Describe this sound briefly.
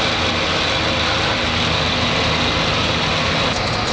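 Flatbed tow truck's engine running steadily while the motorcycle is unloaded down the tilted bed.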